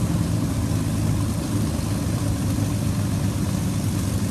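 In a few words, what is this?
aircraft engine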